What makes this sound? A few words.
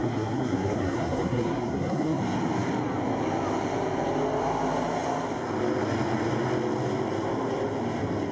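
race car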